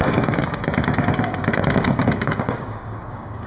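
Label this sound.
paintball gun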